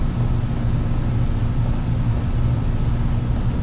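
Steady low hum with a light even hiss: room tone, with no distinct event standing out.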